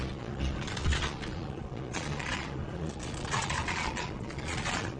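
A metal spoon scraping seeds and stringy pulp out of a halved spaghetti squash: faint, uneven scratchy strokes.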